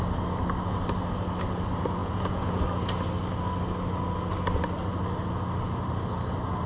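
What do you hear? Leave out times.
An engine running steadily with a constant low hum.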